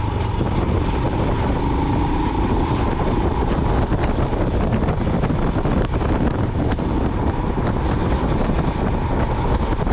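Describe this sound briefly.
Heavy wind noise on the microphone of a moving motorcycle, over the steady running of a Royal Enfield Himalayan's single-cylinder engine.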